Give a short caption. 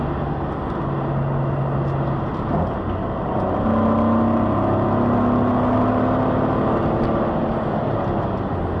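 2003 Jaguar X-Type's 2.5-litre V6 heard from inside the cabin over steady tyre and road noise.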